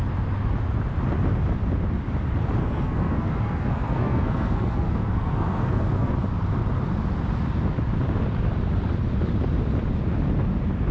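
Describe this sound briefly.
Wind buffeting the microphone: a steady, dense low rumble with no distinct events.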